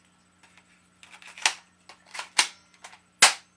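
Spring-powered plastic airsoft machine pistol (M42F) being cocked and fired in semi-automatic: a few faint clicks, then several sharp plastic snaps in the second half, the loudest near the end.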